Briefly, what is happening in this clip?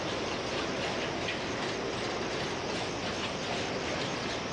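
Freight train passing close by, a steady loud rolling rattle of wheels on rails.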